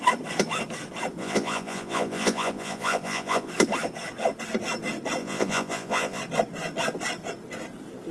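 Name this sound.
hacksaw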